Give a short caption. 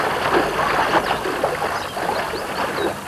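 Water splashing and sloshing as polar bears wade and move through a pool, with many short splashes over a steady watery wash.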